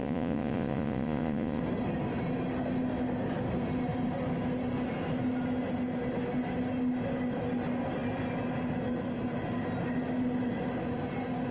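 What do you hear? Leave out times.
Loaded covered hopper cars of a freight grain train rolling past at speed: a loud, steady rumble of steel wheels on the rails, with a steady hum over it.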